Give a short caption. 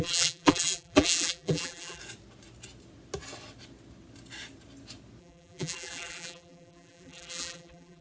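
Kitchen knife scraping and rubbing in short, irregular strokes as chopped red onion is scraped off a plastic cutting board and wiped from the blade.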